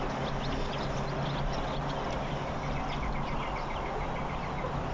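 A steady low motor hum from a fishing boat, with a rushing noise over it and a quick run of light ticks about halfway through.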